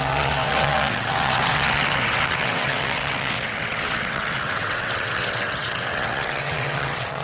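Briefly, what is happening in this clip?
Racing quad bikes' engines running and revving on a sand course, a steady engine drone with pitch wavering up and down.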